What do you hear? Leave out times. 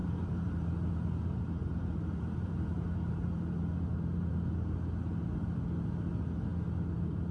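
Steady drone of a Dash 8-400's turboprop engines and propellers heard inside the cabin in flight, a loud, even low hum that doesn't change.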